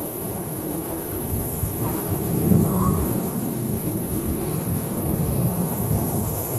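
Flying insects such as bees buzzing, a faint low hum that wavers as they come and go.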